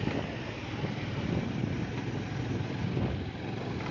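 Motorcycle engine running steadily while riding along a rough dirt road, mixed with road and wind noise.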